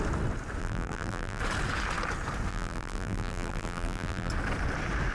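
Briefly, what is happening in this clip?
Downhill mountain bike descending fast on a dry gravel trail: wind rushing over the action camera's microphone and a steady low rumble of tyres on dirt, with small knocks over bumps.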